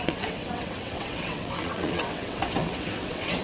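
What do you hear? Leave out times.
Commercial kitchen background noise.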